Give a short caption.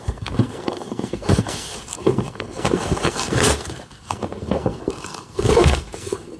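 Plastic shrink wrap and cardboard being crinkled and torn by hand as sealed trading-card boxes are unwrapped, in irregular rustling bursts.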